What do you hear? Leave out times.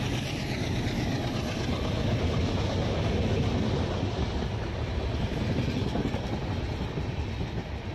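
Twin ALCO diesel locomotives of an Indian Railways express sound their horn: one blast, a short break.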